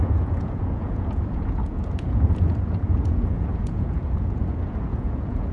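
Steady rain with a continuous low rumble underneath, and a wood fire crackling: sharp pops at irregular moments.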